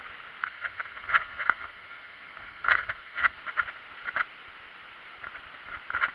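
Mountain bike rolling over a gravel and dirt track: a steady rolling hiss from the tyres, broken by clusters of sharp rattles and clatter as the bike jolts over bumps.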